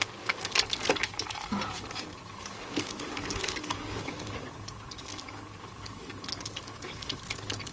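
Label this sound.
plastic wrapper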